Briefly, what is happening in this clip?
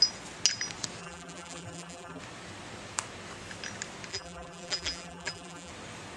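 Small metal parts of a homebuilt trike half shaft's CV joint clinking as they are handled.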